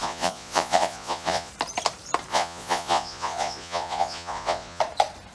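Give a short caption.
Hooves of a pair of horses pulling a horse-drawn hearse, clip-clopping on tarmac at a walk.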